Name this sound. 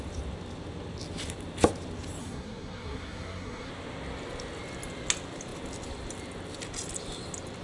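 grater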